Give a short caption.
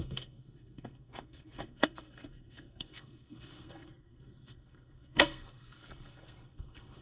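Handling of a 3D-printed PLA clock case: scattered light clicks, knocks and rubbing of plastic parts as the back cover is fitted and pressed into place.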